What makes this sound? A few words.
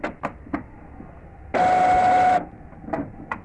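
printer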